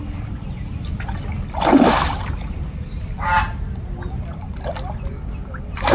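Water splashing twice, about four seconds apart, as a hooked fish breaks the surface of the pond. A short call sounds between the two splashes, over a steady low rumble.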